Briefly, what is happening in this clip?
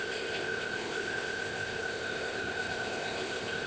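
Precision Matthews milling machine running steadily while an end mill cuts a pocket through a cast-iron G0704 saddle, a steady high whine over a lower hum with the noise of the cut.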